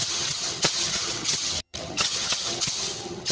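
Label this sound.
clapper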